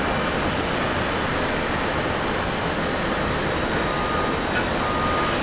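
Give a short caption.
Boeing 777-300ER's GE90 jet engines running as the airliner comes in to land, a steady rushing jet noise. Faint short beeps recur in the background a few times.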